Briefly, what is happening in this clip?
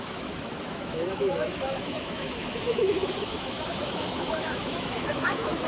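Steady rushing of flowing river water, with faint voices of people talking a few times.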